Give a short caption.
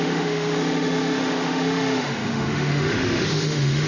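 Lifted pickup truck engine revving hard as it drives through a mud bog.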